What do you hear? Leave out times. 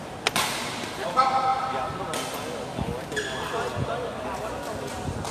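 Badminton rackets striking a shuttlecock in a rally.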